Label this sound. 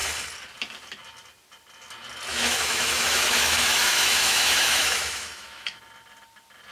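quilting machine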